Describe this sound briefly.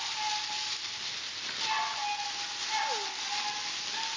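Dry fallen leaves crackling and rustling as puppies run and tumble through them, with a few short, high calls, some sliding down in pitch.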